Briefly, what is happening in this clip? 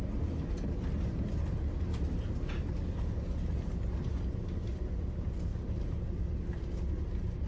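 MCI MC-5B coach's diesel engine and road noise heard from inside the cab while driving: a steady low rumble.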